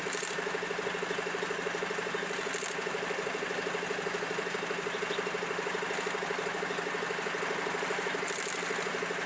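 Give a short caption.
Steady low hum of a running machine, unchanging throughout, with a few brief faint high clicks scattered through it.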